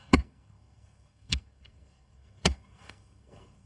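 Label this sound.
striking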